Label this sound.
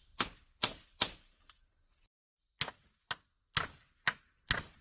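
chopping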